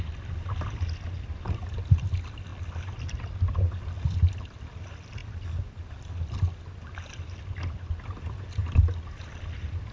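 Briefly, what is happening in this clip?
Choppy water sloshing and slapping against a kayak's hull, with swelling washes of spray, a steady low wind rumble on the microphone, and a few sharp knocks.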